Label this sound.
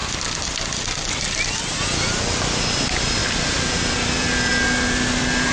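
model airplane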